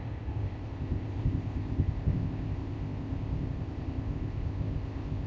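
Steady low rumble of a moving ONCF passenger train, its wheels running on the track, heard from aboard a carriage.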